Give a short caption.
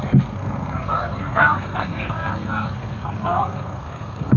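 Soccer players and spectators shouting across the field in scattered calls.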